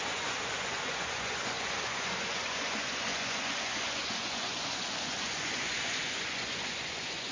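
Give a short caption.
Small mountain stream rushing and splashing over boulders and little cascades: a steady rush of water.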